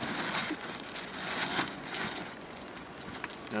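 Large black plastic garbage bag rustling and crinkling as it is handled, loudest in the first two seconds and quieter afterwards.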